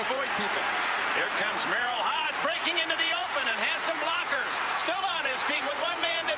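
Football stadium crowd cheering and shouting on old NFL broadcast audio, many voices at once over a dense roar.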